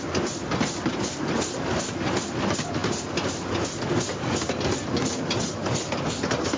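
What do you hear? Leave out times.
A 15-inch gauge miniature steam locomotive working a train. Its exhaust beats quicken as it gathers speed.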